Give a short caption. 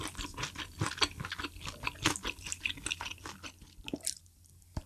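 Close-miked chewing of malatang spicy hot pot: rapid crunchy bites and wet mouth sounds, broken a few times by short, louder slurps of noodles and broth.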